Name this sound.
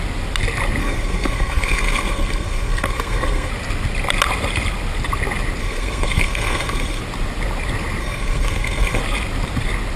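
paddle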